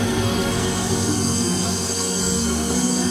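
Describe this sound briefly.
KitchenAid stand mixer running steadily, its flat beater creaming margarine and sugar in a glass bowl as beaten egg is added.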